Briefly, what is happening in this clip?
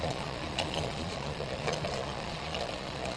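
Strong storm wind blowing steadily over the microphone, with a few sharp knocks from a loose metal window awning that the gusts are working loose.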